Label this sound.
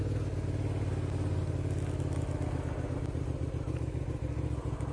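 motorcycle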